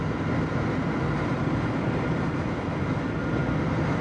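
Steady road and engine noise inside a vehicle's cabin at highway speed, a loud even rumble that stops abruptly just before the end.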